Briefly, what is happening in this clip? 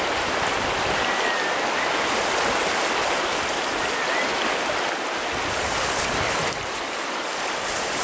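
Steady rushing of a shallow creek running over riffles, with wind buffeting the microphone in low rumbles that come and go.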